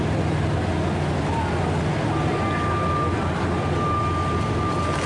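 Demolition derby cars' engines running together in a steady low rumble. A thin, steady high tone sounds for about three seconds through the middle.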